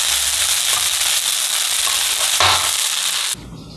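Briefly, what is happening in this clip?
Potato, onion and egg mixture sizzling steadily in an oiled nonstick frying pan as it is stirred, with occasional sharp knocks of the utensil against the pan. The sizzle swells a little around the time soy sauce goes in.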